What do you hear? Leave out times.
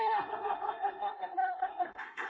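A person's exaggerated laugh: a long high-pitched held note that slowly sags in pitch.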